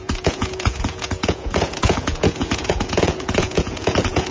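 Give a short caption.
A barrage of fireworks going off.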